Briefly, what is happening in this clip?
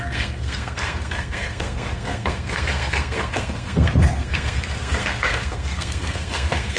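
Crinkling and rustling of a plastic padded postal mailer as it is cut and torn open by hand, in short irregular crackles.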